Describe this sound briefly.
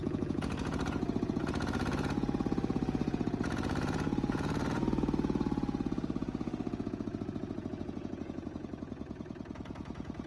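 Kubota ZT140 DI single-cylinder diesel engine running with a rapid, even pulse, its loudness swelling and easing a few times.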